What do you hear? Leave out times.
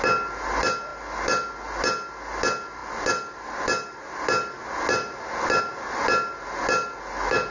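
Hand forging.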